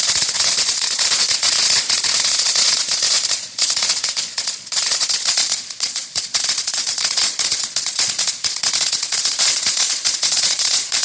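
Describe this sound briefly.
TNT Magnetic Heat fountain firework burning.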